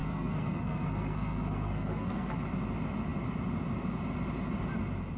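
JCB backhoe loader's diesel engine running steadily at working revs while the backhoe arm and bucket are raised and curled.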